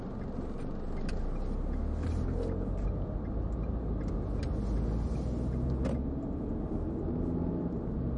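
Car running on the road, heard from inside the cabin: a steady low engine and road rumble that grows louder about half a second in.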